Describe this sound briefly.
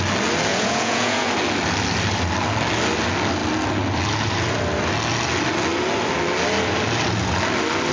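Several full-size demolition derby cars' engines revving up and down over one another, their pitches constantly rising and falling.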